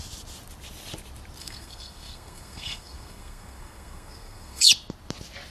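House sparrow fledgling giving one loud, short, high chirp about four and a half seconds in, with a fainter chirp about two and a half seconds in and a few faint ticks.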